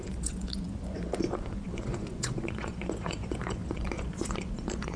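Close-miked chewing of soft, creamy mushroom julienne, with small wet mouth clicks scattered throughout.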